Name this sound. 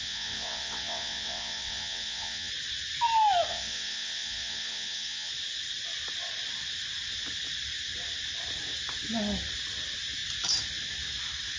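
monkey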